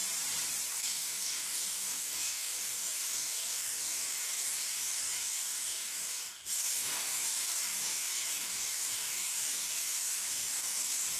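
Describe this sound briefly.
Water hissing steadily from a handheld spray nozzle onto a print lying in a stainless-steel sink, washing excess oil paint off the print's first layer.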